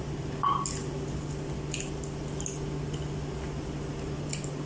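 A metal spoon clinks once sharply against a plate, followed by a few faint clicks and small eating sounds, over a low steady hum.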